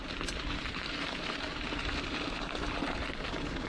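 Tyres rolling over a gravel and dirt path: a steady crunching hiss with scattered small clicks.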